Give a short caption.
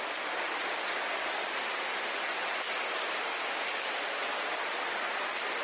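Water rushing steadily, like a stream over rocks, with scattered sharp ticks and splashes through it.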